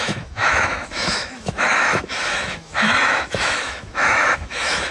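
Heavy, quick breathing of the person holding the camera, about two breaths a second: panting from hurrying uphill on foot.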